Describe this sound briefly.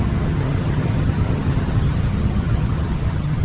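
Steady rushing noise of riding a bicycle through city traffic in the rain, with wind buffeting the microphone and passing vehicles.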